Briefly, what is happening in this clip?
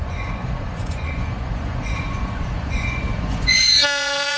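Approaching Norfolk Southern diesel locomotives rumbling.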